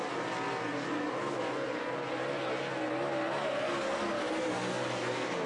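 Dirt late model race cars' V8 engines running hard around a dirt oval, several engines rising and falling in pitch as they go through the corners and down the straights.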